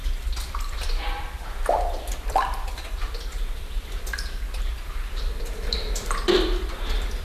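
Rainwater dripping into puddles on the floor: scattered single plops and plinks at irregular intervals, over a steady low rumble.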